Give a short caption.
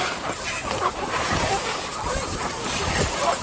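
A crowded flock of chickens clucking, with many short overlapping calls over a steady rustling hiss of birds shuffling about.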